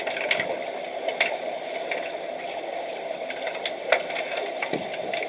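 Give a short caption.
Underwater sound picked up by a camera submerged in a swimming pool: a steady muffled hiss with scattered sharp clicks and knocks.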